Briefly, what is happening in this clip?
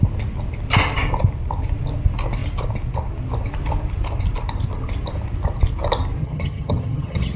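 A baby macaque sucking on a straw from a small milk carton, with faint clicks and rustles as its hands grip the carton over a low rumble.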